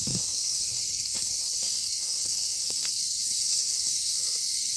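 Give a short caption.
Loud, steady high-pitched chorus of summer insects.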